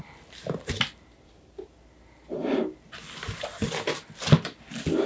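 Cardboard shipping box being opened by hand: the flaps are pulled back with rustling and crinkling of cardboard and a few sharp knocks and scrapes, busiest in the second half.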